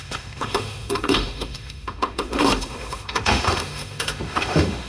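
A few short clicks and knocks, the sharpest about three and a half seconds in, over a low steady hum.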